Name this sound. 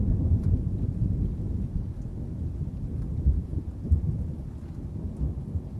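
thunder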